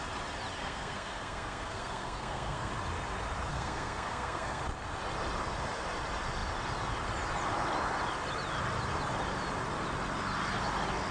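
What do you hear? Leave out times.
Steam locomotive moving slowly, a steady hiss of steam over a low rumble.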